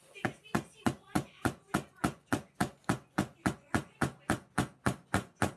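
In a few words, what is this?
strikes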